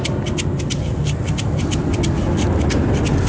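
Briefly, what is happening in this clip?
Rustling and irregular light clicks of movement through long grass, over a low rumble that grows steadily louder.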